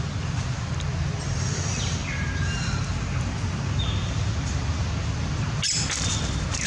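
Short high animal calls: a few chirps that fall in pitch, and one loud, sharp squeal about five and a half seconds in. Under them is a steady low rumble.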